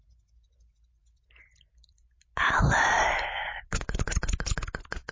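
A close-miked breath or sigh into the microphone, starting suddenly a little past halfway and fading over about a second. It is followed by a fast run of wet mouth clicks right at the mic.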